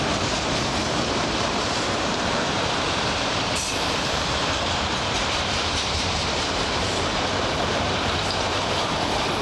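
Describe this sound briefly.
Freight train's autorack cars rolling past close by: a steady, loud rumble of steel wheels on rail, with clacking as the wheel sets cross rail joints.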